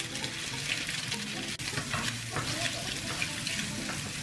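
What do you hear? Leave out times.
Diced food sizzling loudly in melted butter in a small nonstick frying pan.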